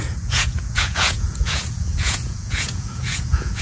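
A hand brushing and wiping grit and dry grass off the face of a flat stone gravestone, in short rubbing strokes about two a second.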